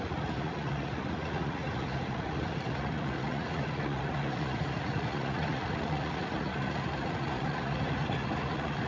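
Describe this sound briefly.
Diesel engines of heavy earthmoving machinery (a crawler bulldozer, dump trucks and excavators) running at work.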